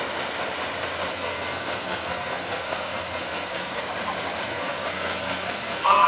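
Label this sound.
goose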